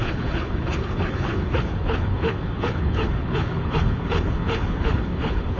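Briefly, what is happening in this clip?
A baitcasting fishing reel being cranked.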